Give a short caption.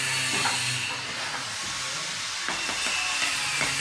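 A steady hiss with a low hum that comes and goes, under a few sharp clicks of bricks and a trowel knocking as bricks are set into mortar.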